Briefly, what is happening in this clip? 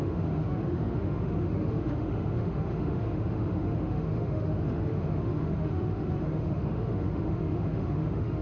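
Steady cabin noise inside a Boeing 777-200 in descent: an even rush of airflow and engine noise, heaviest in the low end, with no change in level.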